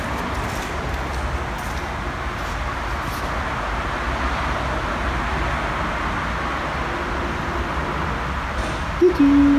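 Steady low background noise with a low rumble and no distinct events.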